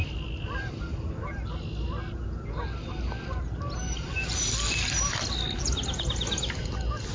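A flock of geese honking, many overlapping calls without a break. About four and a half to five and a half seconds in comes a quick run of clicks from the spinning reel as the fish is played.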